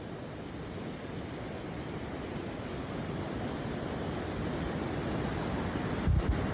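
Surf breaking on a sandy beach: a steady wash of waves that grows louder. Near the end come two deep thumps close together.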